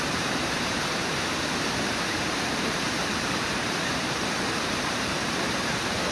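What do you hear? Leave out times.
Steady rushing of river rapids: an unbroken hiss of whitewater at an even level.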